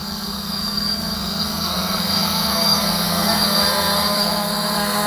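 FPV quadcopter's electric motors and propellers running with a steady whine that grows gradually louder.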